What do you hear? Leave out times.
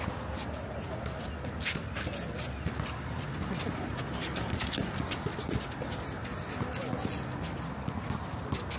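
Basketball bouncing on an outdoor hard court, sharp bounces scattered irregularly throughout, with footsteps and players' voices calling out now and then.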